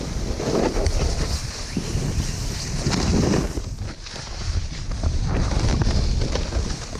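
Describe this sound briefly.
Wind buffeting an action camera's microphone during a fast snowboard run through powder, with the hiss of the board sliding over snow. The rumble surges and eases.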